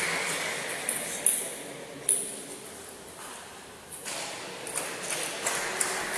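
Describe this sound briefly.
Table tennis balls clicking off bats and tables in rallies, many sharp ticks in quick succession, over voices in a large sports hall.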